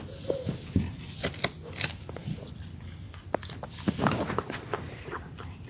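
A dog chewing fries, with faint, irregular wet crunches and mouth clicks.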